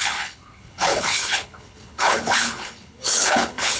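Ribbon being pulled off a spool in four separate pulls, each one a short rustling swish.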